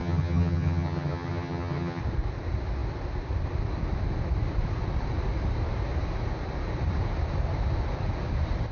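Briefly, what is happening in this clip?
Ocean surf breaking and washing over the shallows around a rock, a steady rush of water with a deep rumble of wind buffeting the microphone.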